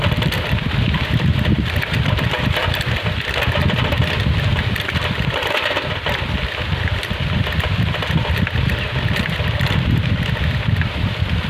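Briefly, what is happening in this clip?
Riding a bicycle along a dirt forest track, heard from the rider's handheld phone: wind buffeting the microphone as an uneven low rumble, over a steady rushing hiss of the ride.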